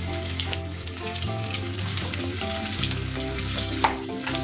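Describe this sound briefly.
Chopped onion and green peppers sizzling with browned meat in a stainless steel pot, stirred with a wooden spoon that clicks and knocks against the pot many times.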